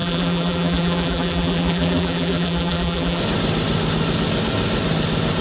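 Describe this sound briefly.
Turbocharged swapped car engine idling steadily under the open hood.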